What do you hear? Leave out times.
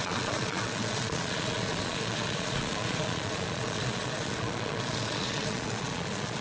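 Okra, garlic and tomato frying in a pot, a steady sizzle while a wooden spoon stirs them.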